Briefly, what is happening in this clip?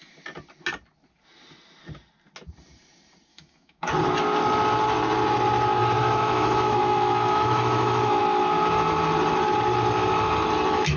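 West Bend electric can opener motor running in a steady, multi-toned hum.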